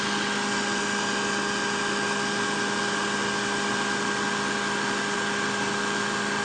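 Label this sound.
blender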